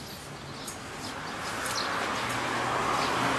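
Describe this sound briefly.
Cars passing on a street.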